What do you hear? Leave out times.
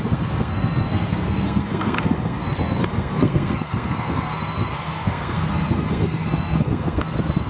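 Lexus IS300's inline-six engine revving up and down as the car is driven hard through tight turns.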